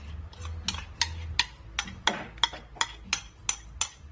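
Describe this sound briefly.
A spoon scraping and tapping a thick marinade out of a ceramic bowl into a stainless steel mixing bowl.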